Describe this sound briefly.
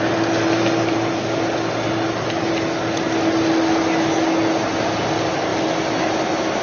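Steady cabin noise inside a Boeing 747-400 taxiing on the ground: an even rushing air noise with one constant low hum underneath.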